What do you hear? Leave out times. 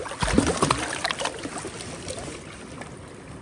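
Shallow water trickling and lapping.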